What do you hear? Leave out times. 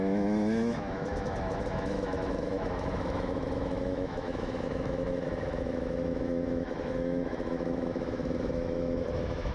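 KTM 300 TPI two-stroke dirt bike engine under way.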